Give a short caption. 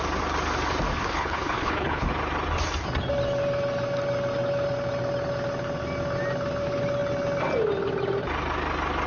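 Dump truck engine running steadily while it tips its load.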